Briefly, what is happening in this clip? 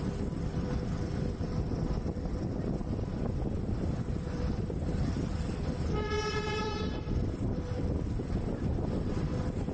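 Passenger train running, with steady wheel-on-rail rumble and wind rush coming in through the open window of a non-air-conditioned coach.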